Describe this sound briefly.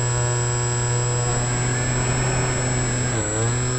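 Electric motor and propeller of an FPV model plane whining steadily in flight.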